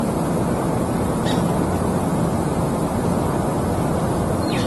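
Outdoor ambience: a steady low background rumble with two short bird calls that fall in pitch, one about one and a half seconds in and one near the end.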